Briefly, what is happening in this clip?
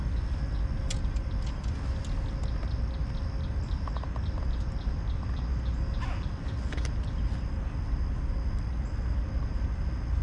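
Handling noise from a kayak: scattered light clicks and taps of fishing tackle over a steady low rumble.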